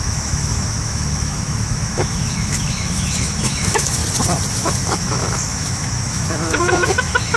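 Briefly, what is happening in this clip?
A flock of chickens clucking while they feed.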